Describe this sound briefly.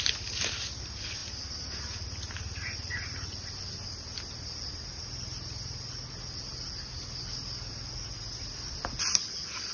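Steady, high-pitched insect chorus.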